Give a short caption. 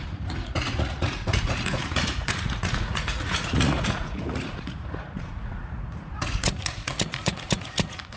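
Paintball game.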